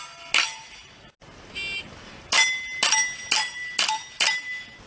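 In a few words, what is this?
gunshots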